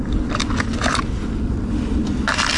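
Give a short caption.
Lures and hooks clicking and rattling against the plastic compartments of a Plano tackle box as a jig is picked out.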